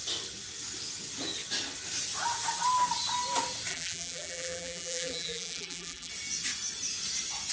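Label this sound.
dove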